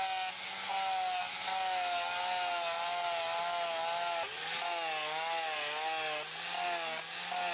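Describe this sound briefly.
Angle grinder with a sanding pad running against a steel knife blade.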